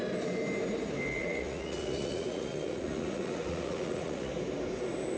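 Steady mechanical running noise of radio-controlled model vehicles, with two short high beeps about half a second and a second in, and a faint rising tone a little later.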